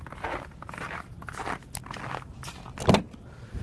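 Footsteps on snowy pavement with handling scuffs, then a loud sharp click about three seconds in as the Nissan Murano's driver door is unlatched and opened.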